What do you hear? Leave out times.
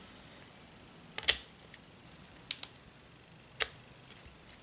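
Lego Technic pieces snapping together.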